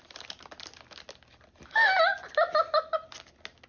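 Plastic packaging of a squishy crinkling as it is handled, then a girl laughing with high, gliding pitch from about one and a half seconds in and again near the end.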